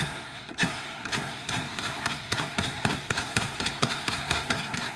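Small gear train of a vintage ADF receiver's tuning mechanism being turned by hand: rapid, uneven clicking and ticking of the gears. The gears drive the mechanism that moves the ferrite slugs in the tuned coils to change the tuning.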